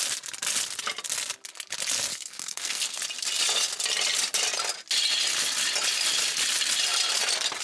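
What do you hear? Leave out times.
Handling of a Lego Duplo box and its contents: cardboard rustling, the plastic bags of bricks crinkling and being torn open, and the hard plastic bricks clattering out onto a table.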